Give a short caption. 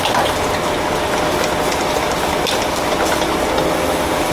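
Stew being tipped out of a stainless steel pot into another pot on the stove, over a steady sizzling hiss, with a few light metal clinks from the pots.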